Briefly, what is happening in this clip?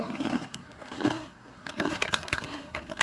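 Plastic snack bag crinkling as it is handled, heard close up.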